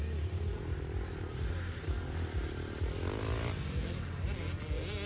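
Several motocross dirt bikes running and revving on a dirt track, the engine pitch rising and falling as the riders work the throttle.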